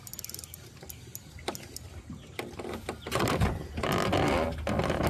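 Fishing reel clicking as a hooked bass is reeled in. About three seconds in, louder scuffling and knocking take over as the fish is landed.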